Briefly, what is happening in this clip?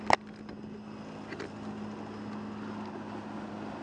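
Road traffic heard from a bicycle stopped at an intersection: a steady engine hum from the cars close by.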